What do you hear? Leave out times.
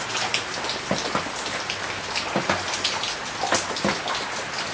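Pork pieces sizzling in fat in a wok over a wood fire: a steady dense hiss full of small pops and crackles.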